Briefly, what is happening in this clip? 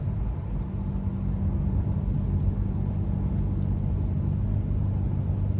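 Cadillac ATS-V's twin-turbo V6, heard from inside the cabin at steady highway speed.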